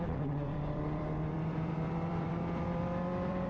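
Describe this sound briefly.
Inline-four engine of a 2023 Kawasaki Ninja ZX-4RR, fitted with an SC Project exhaust, under way on the road. The revs climb and drop sharply at gear changes.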